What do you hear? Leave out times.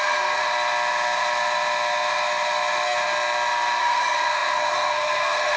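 Building fire alarm sounding one steady, unbroken whining tone.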